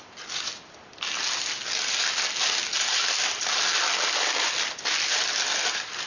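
Tissue paper crinkling and crumpling as it is unwrapped by hand: a brief crackle, then continuous crumpling from about half a second in.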